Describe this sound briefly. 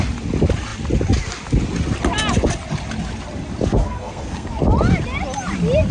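Wind rumbling on the microphone outdoors, with distant voices of people calling and shouting at the water's edge.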